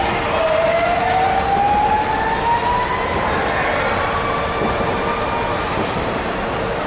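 A go-kart passes close by, its whining motor note dropping in pitch as it goes past. The note then climbs steadily for several seconds as the kart accelerates away. A brief high hiss comes about six seconds in.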